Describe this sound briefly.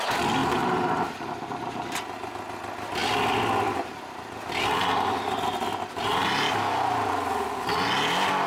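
Porsche 718 Cayman GTS's 2.5-litre turbocharged four-cylinder idling and being blipped through the exhaust, heard at the tailpipes: repeated short revs that rise and fall. The first revs come with the sports exhaust valves closed in Normal mode.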